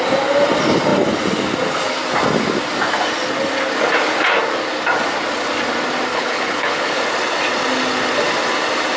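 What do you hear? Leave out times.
Heavy construction vehicles' diesel engines running steadily, the pitch swelling up and back down a couple of times. There are sharp metallic clanks now and then.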